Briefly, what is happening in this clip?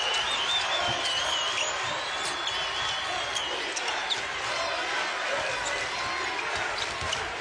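Steady arena crowd noise during live college basketball play, with a basketball dribbling on the hardwood court. Thin, wavering high tones run over the crowd.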